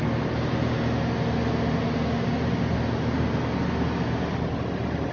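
Large Mitsubishi diesel engine of a Kohler generator set running steadily, a loud, even mechanical drone with a low hum underneath.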